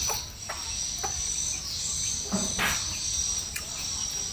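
Insects buzzing steadily at a high pitch, with a few scattered clicks and a sharper knock nearly three seconds in.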